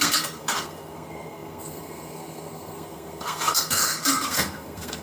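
Stainless steel pots, lids and containers clanking and clattering as they are handled, in a burst at the start and again about three and a half seconds in.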